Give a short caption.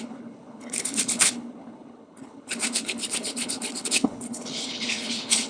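Hand-held emery nail file rasping back and forth on a gel-coated fingernail, refining the tip. It comes in about seven bursts of quick strokes with short pauses between them.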